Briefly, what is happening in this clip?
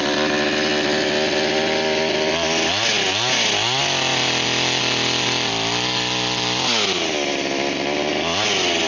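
Gasoline chainsaw running and cutting a log into firewood rounds: between its steady idle.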